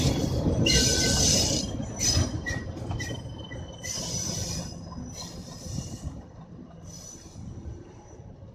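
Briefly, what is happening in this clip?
Nilgiri Mountain Railway metre-gauge train passing close by on a curve, its wheels squealing against the rails in sharp high-pitched bursts over the running of the train. The YDM4 diesel locomotive's engine passes too.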